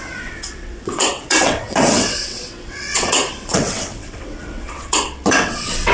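A metal spoon scraping and knocking in a stainless steel bowl of minced garlic and against a jar as the garlic is spooned in, in a series of irregular clinks and scrapes.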